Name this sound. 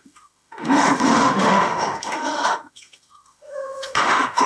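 chewing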